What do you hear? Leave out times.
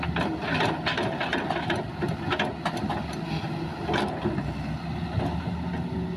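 Hitachi hydraulic excavator's diesel engine running under load as it digs and swings.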